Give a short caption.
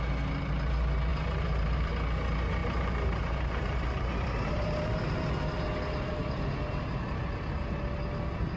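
JCB 3DX backhoe loader's diesel engine running steadily.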